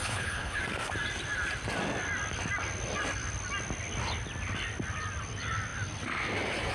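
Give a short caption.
Birds calling several times over a faint, steady high whine, with a few sharp clicks.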